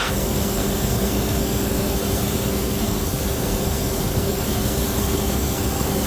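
A brief rushing noise cuts off under half a second in, giving way to a combine harvester running steadily while picking up swathed canola. It is a steady machine hum with several held tones, heard close to the pickup header and its table auger.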